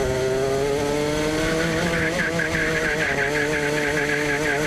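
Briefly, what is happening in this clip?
Go-kart engine running hard at racing speed, heard close up from on board the kart.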